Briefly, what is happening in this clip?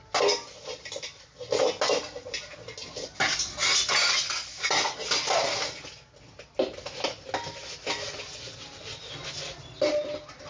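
Metal pots and utensils clattering and scraping against one another as they are scrubbed by hand, in irregular knocks and clinks.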